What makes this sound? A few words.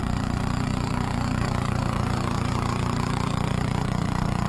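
garden tractor engine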